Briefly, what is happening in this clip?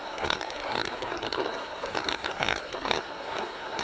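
Speed Queen Maxi Load washing machine running with a steady whir.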